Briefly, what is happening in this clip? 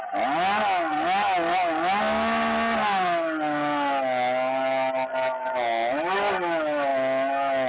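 Husqvarna 562 XP two-stroke chainsaw run at high revs through a timber block, its pitch repeatedly sagging and recovering as the chain bites into the cut.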